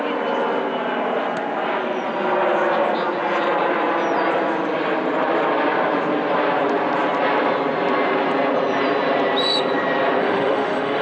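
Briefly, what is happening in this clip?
Airplane flying over.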